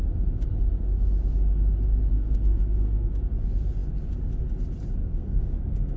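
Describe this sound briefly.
Steady low rumble of a car's engine and tyres heard from inside the cabin while driving, with a few brief clicks and knocks along the way.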